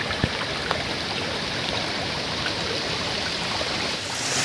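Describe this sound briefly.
Water running and trickling over rocks in a shallow hillside stream, with raindrops landing on the water.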